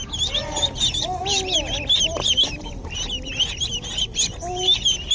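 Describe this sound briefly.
Ducklings peeping.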